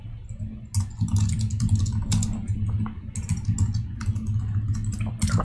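Typing on a computer keyboard: irregular runs of key clicks, over a steady low hum.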